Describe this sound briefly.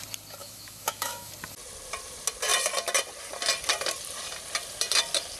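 Metal ladle scraping and clinking against an aluminium pot as partridge curry is stirred, with the meat frying and sizzling in the pot.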